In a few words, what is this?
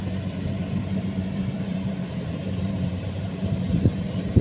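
combine harvester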